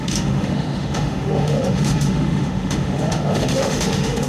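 Scattered clicks and light rustles of a fishing rod being handled and unwrapped, over a low pigeon cooing.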